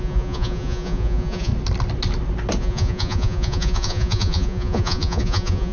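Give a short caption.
Typing on a computer keyboard: irregular runs of key clicks throughout, over a faint steady hum.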